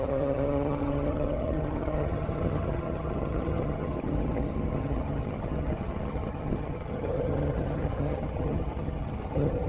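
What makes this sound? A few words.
motorcycle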